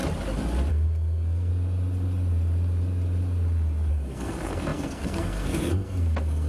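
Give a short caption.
Off-road 4x4's engine revving up and down again and again as it is driven over rough ground.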